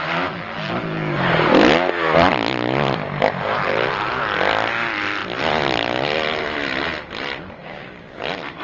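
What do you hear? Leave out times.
Motocross bike engines revving hard while being ridden on a sand track, the pitch rising and falling over and over as the throttle opens and closes.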